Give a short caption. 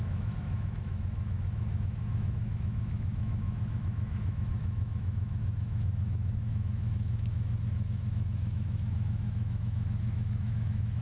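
A steady, low engine rumble that holds an even pitch throughout, with no revving or change.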